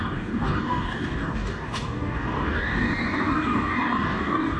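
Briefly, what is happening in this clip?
Crowd of children shouting and screaming, many voices overlapping in rising-and-falling calls over a low rumble.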